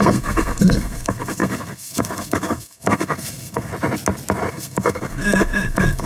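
Brush painting on paper: a quick, irregular series of short scratching strokes and taps, broken by a couple of brief pauses.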